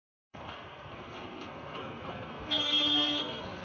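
Street traffic noise that cuts in abruptly about half a second in after dead silence. A vehicle horn sounds once, briefly, about three seconds in.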